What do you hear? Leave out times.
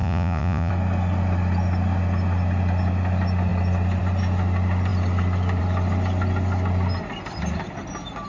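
Komatsu crawler bulldozer's diesel engine running hard as it pushes soil, a loud steady low drone.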